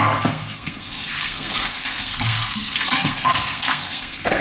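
Tap water running into a stainless steel kitchen sink while dishes are rinsed under the stream, with a few knocks of metal dishware against each other.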